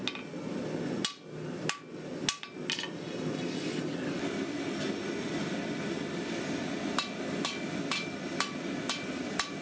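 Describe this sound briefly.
Hand-hammer blows on red-hot 5160 steel against an anvil, in a steady rhythm, each with a short metallic ring, as the tang of a sword blade is drawn out.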